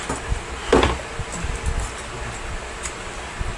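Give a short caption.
Small metal tools clinking and tapping as they are picked up and handled on a work table.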